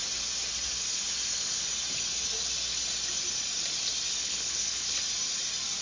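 Kitchen faucet running in a steady stream into a stainless steel sink, splashing over napa cabbage leaves as they are rinsed by hand: a constant hiss of running water.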